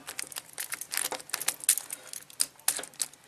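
Key being worked back and forth in a cylindrical padlock's lock, giving irregular small metallic clicks and rattles. The lock has just been dosed with pencil graphite to free a sticking mechanism.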